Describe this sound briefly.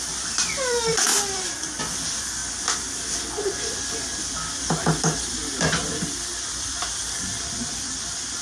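Shrimp sizzling in a skillet while being stirred, with a utensil clinking and knocking against the pan.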